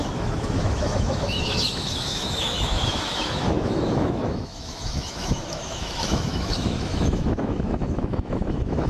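Go-kart driving around an indoor track, heard from the driver's helmet: a steady rumble of motor and wind. The tyres squeal through the corners, about a second in for two seconds and again from about four and a half seconds in.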